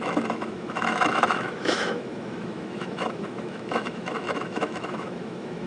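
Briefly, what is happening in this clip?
Shop-made stringing cutter, a compass with a tiny saw blade copied from a Lie-Nielsen tool, scraping an arc-shaped groove for inlay stringing into a wooden table leg.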